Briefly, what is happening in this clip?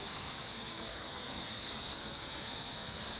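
Steady outdoor ambience: an even, high-pitched insect chorus over a low, noisy rumble.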